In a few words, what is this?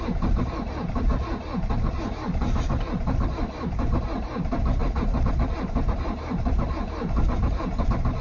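car engine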